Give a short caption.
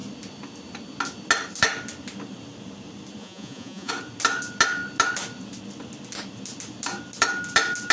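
Hand hammer striking a chisel held on a hot steel leaf on a steel anvil plate, cutting the leaf's vein grooves.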